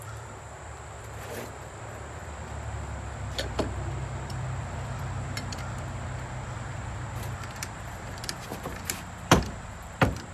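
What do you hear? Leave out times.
Scattered metal clinks and knocks of a hand-threaded hydraulic fitting and tools being handled.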